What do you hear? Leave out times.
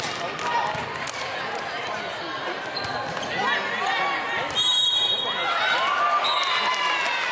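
Indoor volleyball play in a large, echoing hall: a volleyball being struck a few times, with players' shoes squeaking briefly on the sport-court floor and players and onlookers calling out and chattering.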